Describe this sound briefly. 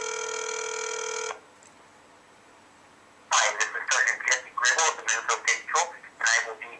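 A phone call ringing out on a mobile phone held on speaker.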